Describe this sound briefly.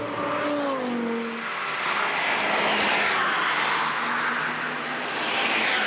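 Several Audi cars driving hard past the trackside one after another, each engine note swelling as it approaches and fading as it goes. The engine pitch holds steady at times and at others rises and falls with the throttle and gear changes.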